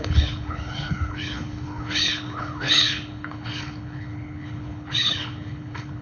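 Young kittens mewing: about seven short, high-pitched meows at irregular intervals, over a faint steady hum.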